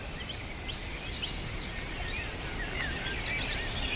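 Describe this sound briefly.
Wild birds singing and calling.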